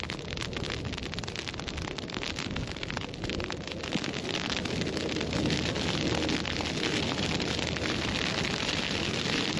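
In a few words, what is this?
grass fire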